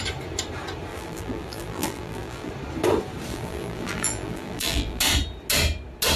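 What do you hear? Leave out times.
Scattered metal clinks and knocks as brake pads, caliper and tools are handled and fitted at a car's front disc brake.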